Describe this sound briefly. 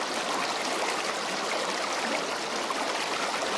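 Steady rushing of flowing river water, an even noise with no breaks or single events.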